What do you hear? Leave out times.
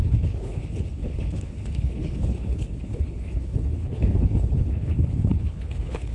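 Wind buffeting the microphone of a camera on a moving bicycle.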